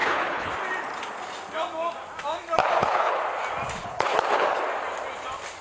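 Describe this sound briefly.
Rapid automatic rifle fire. A few short bursts come first.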